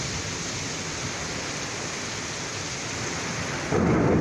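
Heavy rain falling steadily, a constant hiss. About four seconds in, a sudden louder burst of noise breaks in and fades over a second or so.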